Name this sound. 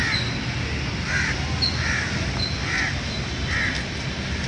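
animal call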